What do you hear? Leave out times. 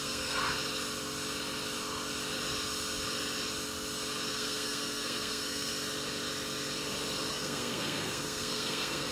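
Electric pressure washer running steadily: a constant motor-and-pump hum with an even hiss from the high-pressure water spray.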